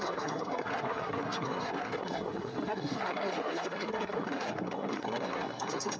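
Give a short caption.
Wind buffeting the microphone on a moving motor scooter in street traffic.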